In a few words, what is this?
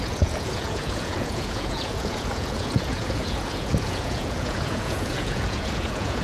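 water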